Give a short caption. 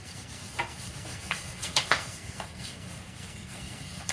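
Crayons rubbing back and forth on paper plates as two people color, with scattered light ticks from the crayons.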